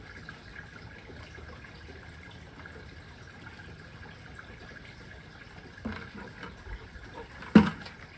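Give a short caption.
Water trickling steadily.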